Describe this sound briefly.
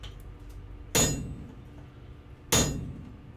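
Hand hammer striking a slit chisel held on a hot steel bar on the anvil.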